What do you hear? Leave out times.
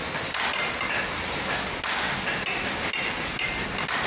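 Wooden mallet tapping a wood-carving chisel into a hardwood panel.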